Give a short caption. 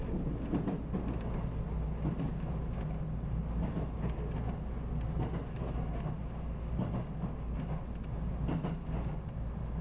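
Two-car JR Kansai Main Line rapid train running along the line, heard from inside the carriage: a steady rumble of wheels on rails with light clatter and a faint constant hum.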